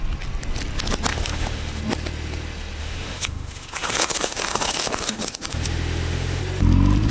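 A car tyre rolling slowly over small plastic cups on asphalt, crushing them with many sharp cracks and snaps over a low engine hum. A second run of denser cracking follows a cut, and a steady low drone sets in near the end.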